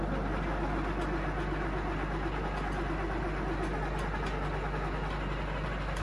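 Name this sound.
tractor engine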